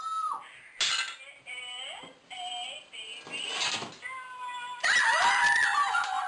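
Several women's excited voices and laughter around a phone on speakerphone, with a sharp short outburst about half a second in. About three quarters of the way through comes the loudest part: loud excited shrieking lasting a couple of seconds.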